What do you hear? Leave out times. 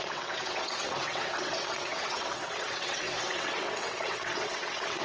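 Water pouring from a brass tub spout into a freestanding bathtub as it fills.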